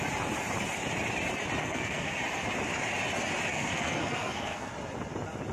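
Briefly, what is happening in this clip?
Express train hauled by a WAP-7 electric locomotive passing at speed: coach wheels clattering over the rails over a heavy rumble.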